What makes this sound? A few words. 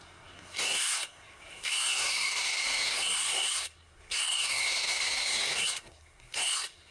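drill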